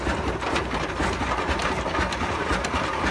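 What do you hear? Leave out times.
Antique steam traction engine running as it drives, with a rapid, even beat from the engine throughout.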